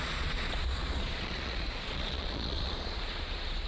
午沙港, Beigan Township - Sound of the waves
Small port, Sound of the waves, At the beach